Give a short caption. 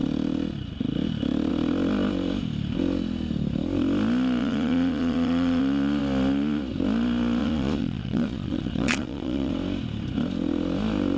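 2013 KTM 250 XC-F four-stroke single-cylinder dirt bike engine running hard, its pitch constantly rising and falling as the throttle opens and closes.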